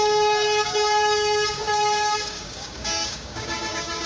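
A horn honking in one long, steady, single-pitched blast of about two and a half seconds, with two very brief breaks, followed by two short, lower honks near the end. Market chatter is underneath.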